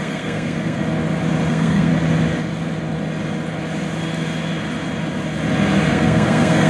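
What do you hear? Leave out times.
John Deere 8360RT track tractor's diesel engine running steadily as it pulls a 40-foot planter. It grows gradually louder as the tractor approaches.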